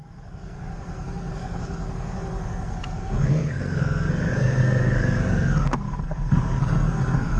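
Suzuki V-Strom's V-twin engine running, fading in from silence; about three seconds in it revs up, its pitch rising and then falling over about two seconds as the bike pulls away, with a sharp click just before it settles into steady running.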